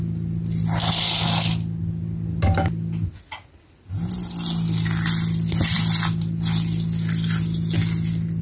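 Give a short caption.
Water poured from a bottle onto rice in a bowl, splashing and trickling.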